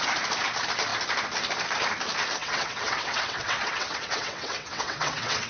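Audience applauding: a steady crackle of many people clapping.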